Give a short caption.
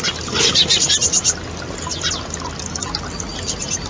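Water trickling from a small spout into a stone bird bath. Over it, a bird's rapid high chattering call comes in three bursts.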